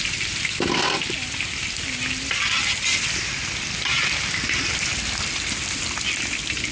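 Potato chunks sizzling in hot oil in a large iron kadai, with a long-handled metal slotted ladle stirring and scraping against the pan. The loudest knock comes about half a second in, with a few lighter clicks later.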